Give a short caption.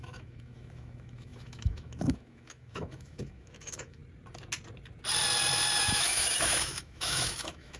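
DeWalt cordless drill driving the bolts that hold a CNC stepper motor to its mount, running in three short bursts. Clicks and knocks of parts and tools come between the bursts, one sharp knock the loudest.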